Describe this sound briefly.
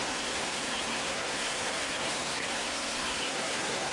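Steady hiss of quiet woodland ambience.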